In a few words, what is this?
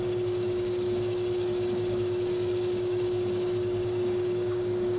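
hum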